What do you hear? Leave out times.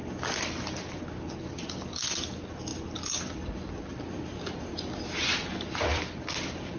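A person biting into and chewing honey barbecue potato chips, a few separate crisp crunches spread out.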